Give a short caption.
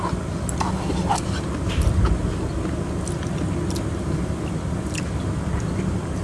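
A person chewing and eating, with scattered small clicks over a steady low hum.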